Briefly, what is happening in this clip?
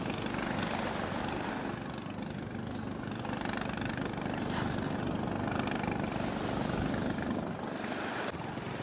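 Long-tail fishing boat's engine running steadily.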